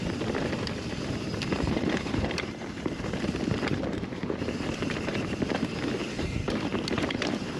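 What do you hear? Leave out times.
Mountain bike descending a rough woodland trail: continuous rushing of wind over the camera microphone and tyres on dirt, broken by frequent sharp clatters and knocks as the bike jolts over roots and bumps.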